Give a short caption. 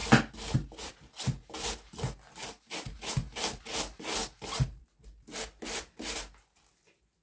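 A head of white cabbage being shredded with a wide shredding knife onto a wooden board.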